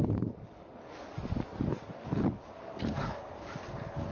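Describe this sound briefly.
Footsteps and handling noise while walking: irregular dull thumps and rustles as a handheld camera is carried and moved.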